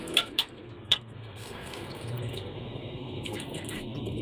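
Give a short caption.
Cooking sounds.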